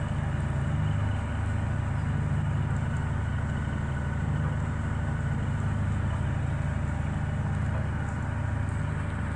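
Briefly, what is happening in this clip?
A ship's engine running steadily with a low, even rumble and a steady machinery hum.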